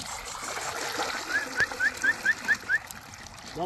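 Water pouring in a steady stream from a plastic jerrycan into a metal pot. About one and a half seconds in comes a quick run of seven short, high, rising chirps, about four a second.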